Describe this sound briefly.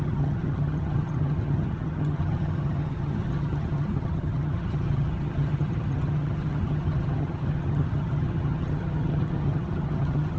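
Jaguar XJS cruising at steady highway speed, heard from inside the cabin: an even, low drone of engine and road noise that holds steady throughout.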